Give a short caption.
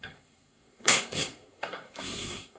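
Nelson Brothers hit-and-miss engine being turned over by hand at the flywheel without firing, as fuel is drawn up to the mixer.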